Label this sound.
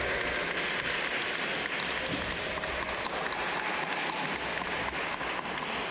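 audience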